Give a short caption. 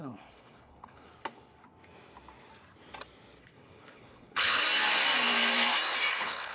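Ryobi cordless circular saw cutting through a wooden board.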